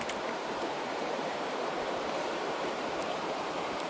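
Steady rush of flowing creek water, even and unbroken, with a faint click near the start.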